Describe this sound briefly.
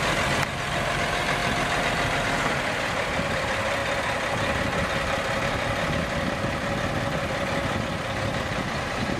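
Caterpillar C12 diesel engine of a Peterbilt 377 semi truck idling steadily.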